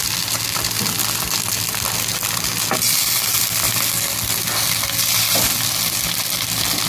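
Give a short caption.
Grated bottle-gourd thalipeeth batter sizzling steadily in oil on an iron tawa.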